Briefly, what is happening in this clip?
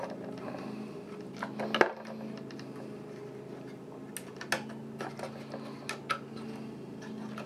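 Plastic push-pin clips of an Intel stock CPU cooler being twisted and pulled free of a motherboard: scattered sharp clicks and snaps with handling knocks, over a steady low hum.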